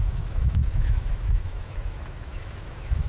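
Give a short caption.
Insects chirping in repeated high pulsed trains over a field.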